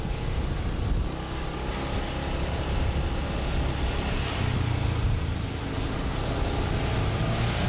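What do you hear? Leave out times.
Wind buffeting the microphone on a moving motorbike, with the bike's engine running and other traffic around it.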